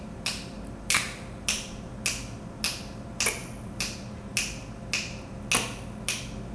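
Finger snaps at a steady, metronome-like beat, a little under two a second, imitating a metronome click.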